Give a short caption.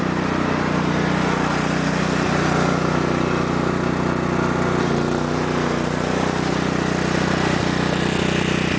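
Sears Craftsman lawn tractor's 14 hp Kohler OHV single-cylinder engine running steadily as the tractor drives about on ice and frozen hail.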